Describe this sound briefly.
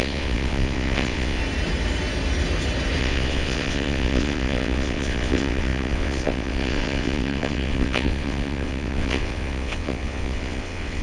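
Corail Intercités passenger coaches rolling past at speed.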